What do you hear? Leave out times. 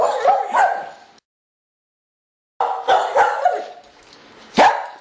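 Animal calls.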